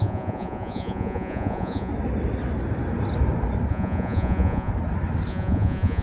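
Wind buffeting the microphone, a steady low rumble that grows a little stronger, with short high chirps from small birds scattered throughout.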